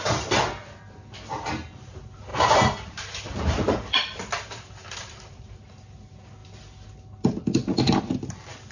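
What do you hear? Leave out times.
Kitchen dishes and utensils clattering and knocking at irregular intervals, with several sharper knocks standing out.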